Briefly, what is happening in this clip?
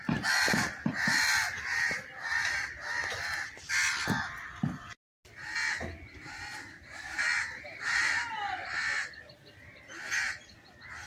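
Crows cawing over and over, call after call with short pauses between them; the sound cuts out abruptly a few times.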